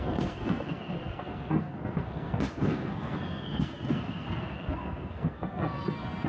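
Fireworks display going off: a rapid string of overlapping booms and bangs with a continuous low rumble between them, and a faint high whistle about three and a half seconds in.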